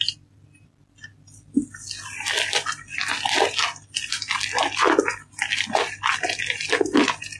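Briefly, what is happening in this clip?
Thick slime being stirred with a spoon in a glass baking dish, giving irregular wet crackling, popping and squelching.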